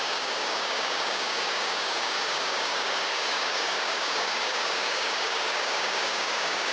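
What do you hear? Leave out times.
Ocean surf breaking, a steady rushing wash of waves.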